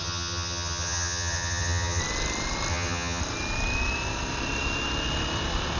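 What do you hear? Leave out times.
Electric RC scale helicopter, a FlyWing Huey UH1 V3, spooling up on the ground: a motor whine rises slowly and smoothly in pitch as the rotor gathers speed, and a rushing noise from the blades builds with it. A low rumble and a few thumps sit underneath.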